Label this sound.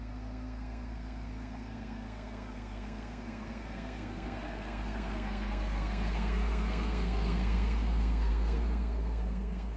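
truck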